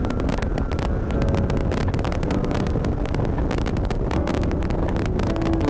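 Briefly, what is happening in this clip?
Motorcycle running at road speed, with wind buffeting the rider's microphone in steady gusty bursts.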